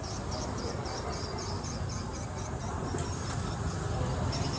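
Street ambience: a steady low rumble of passing traffic, with a faint high chirping repeating about four times a second.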